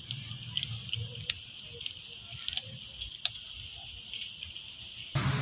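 Cat chewing dry kibble, with a few sharp crunches, over a steady drone of crickets or other insects. Near the end a louder, noisier stretch begins.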